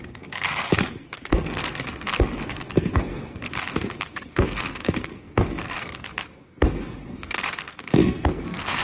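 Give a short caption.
Legendary Fireworks 'Treasure Island' 20-shot cake firing a rapid series of shots: launches and bursts with crackle between them.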